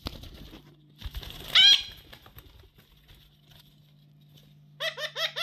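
Pet parakeets calling: one loud, harsh squawk with falling pitch about two seconds in, then a quick run of about seven short falling squawks near the end. A steady low hum sits underneath.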